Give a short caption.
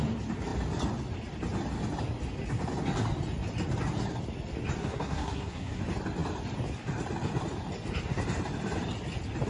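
Container wagons of a long intermodal freight train rolling past close by, their wheels clacking over the rail joints.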